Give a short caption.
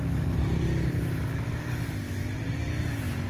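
Honda GX35 four-stroke brush cutter running hard while cutting roadside grass.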